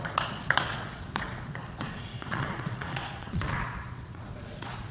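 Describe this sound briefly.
Table tennis ball clicking sharply off paddles and the table in quick, irregular strokes.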